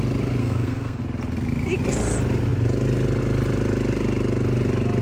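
ATV (quad bike) engine running as it is ridden, a steady engine drone that shifts a little in pitch.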